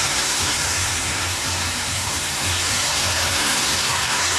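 Oyster mushrooms and green chilies sizzling steadily in oil in a wok over a gas flame, with a low hum underneath.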